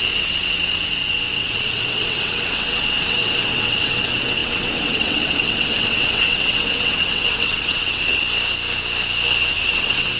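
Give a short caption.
F-15 fighter jet engines idling on the ramp: a steady high-pitched whine over a low hum.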